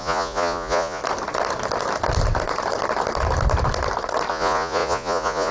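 Audience and people on stage applauding, many hands clapping in a dense, steady patter.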